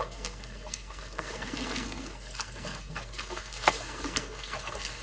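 Shallow muddy water splashing and sloshing as African elephants wade through a puddle, with irregular splashes and drips, the sharpest about three and a half seconds in.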